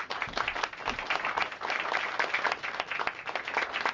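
Audience applauding, many hands clapping at once, breaking out suddenly and continuing steadily.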